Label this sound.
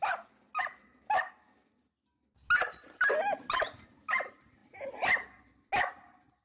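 dog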